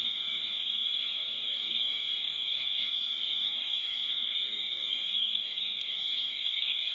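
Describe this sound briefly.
Mall fire alarm system sounding continuously, a shrill high-pitched tone with no breaks.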